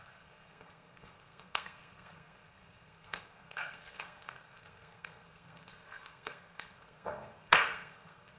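Wood fire burning in a fireplace, crackling with irregular sharp pops and snaps, the loudest two near the end.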